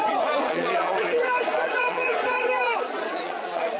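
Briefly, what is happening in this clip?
Speech: voices talking over one another, the match commentary, with no other sound standing out.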